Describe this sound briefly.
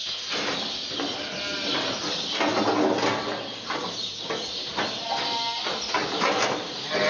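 Sheep bleating, several calls from the flock one after another, with a few sharp knocks in between.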